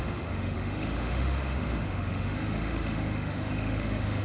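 1965 Mercedes-Benz 220 SE's fuel-injected straight-six running at low speed as the car rolls slowly forward, a steady low engine hum.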